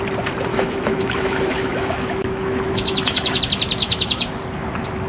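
Outdoor ambience with a steady low hum and scattered small clicks; about three seconds in, a bird gives a rapid high trill of about ten notes a second lasting a second and a half.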